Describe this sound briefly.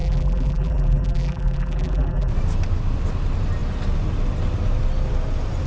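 Steady low rumble of wind and road noise from riding a Talaria Sting R MX4 electric dirt bike in traffic.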